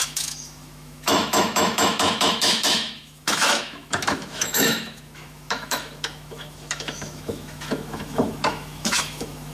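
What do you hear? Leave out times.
Small hammer tapping on a split steel die block held in a bench vise, heading over aluminium wire to form a tiny countersunk rivet head.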